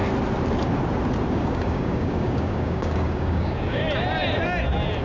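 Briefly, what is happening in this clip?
Players' voices calling and shouting across a baseball field over steady outdoor background noise.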